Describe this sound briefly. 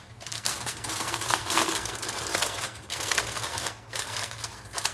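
Aluminium foil crinkling and rustling in irregular bursts as it is folded and pressed tightly around pieces of fish.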